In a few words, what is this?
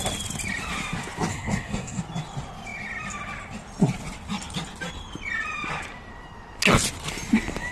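dog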